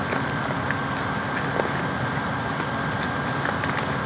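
Steady background hiss with a faint thin whine, over small scattered crinkles and clicks of paper tea sachets being handled.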